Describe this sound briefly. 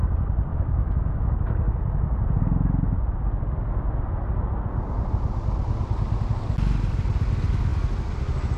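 Steady low rumble of road vehicle noise, unbroken throughout.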